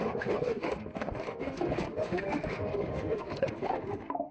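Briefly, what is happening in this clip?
Scuba diver breathing through a regulator underwater.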